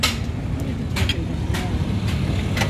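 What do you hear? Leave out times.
Socket wrench being worked on the bolts of a truck leaf spring pack, giving sharp metallic clicks at irregular intervals, over a steady low engine rumble.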